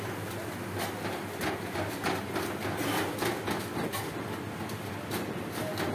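Nacho chips deep-frying in a kadhai of hot oil, crackling irregularly over a steady low kitchen hum, with occasional taps of hands pressing dough on a steel counter.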